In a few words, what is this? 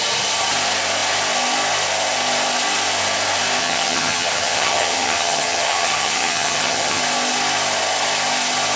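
bench grinder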